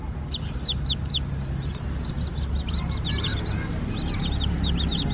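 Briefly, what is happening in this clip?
Newly hatched chicks peeping steadily in short, high, falling notes.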